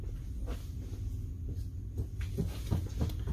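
Hands handling hose parts in an engine bay: one sharp knock at the start, then light scattered clicks and rustles, over a low steady hum.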